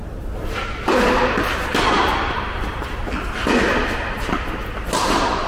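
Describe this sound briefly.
Tennis rally.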